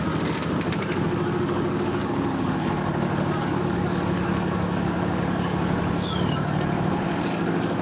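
Armoured personnel carrier's engine running steadily at close range, with people's voices around it. A few light clicks come about a second in.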